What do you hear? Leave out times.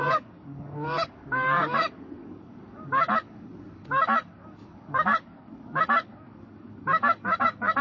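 Geese honking.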